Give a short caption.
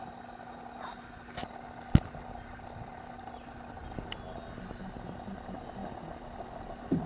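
A steady mechanical hum with two constant tones, broken by a few sharp clicks.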